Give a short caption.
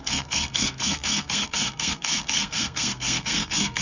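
Cordless drill boring into the plug over the pilot screw on a Yamaha Rhino 660 carburetor.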